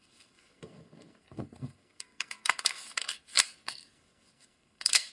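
Metallic clicks and clacks of a Beretta 96FS pistol and its magazine being handled as a snap cap is loaded into the magazine and the magazine is seated in the grip, ending with two sharp clacks close together near the end.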